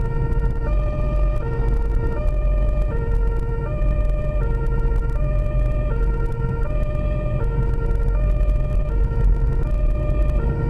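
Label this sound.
siren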